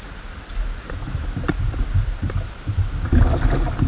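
Irregular low thumps and knocks from handling on a kayak, carried through the camera mount. About three seconds in comes a louder stretch of water splashing as a common carp is let go over the side.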